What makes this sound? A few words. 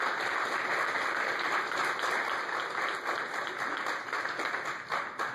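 applause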